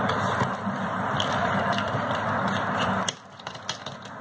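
Hands tearing open a cardboard courier package sealed with plastic packing tape, with scattered crackles and scrapes. A steady hiss underneath cuts off about three seconds in.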